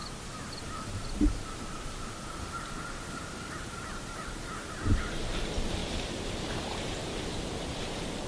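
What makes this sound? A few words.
woodland ambience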